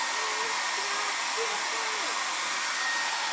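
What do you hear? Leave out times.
Handheld hair dryer blowing steadily at one speed, directed onto crayons to melt the wax.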